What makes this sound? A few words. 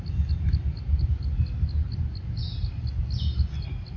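insect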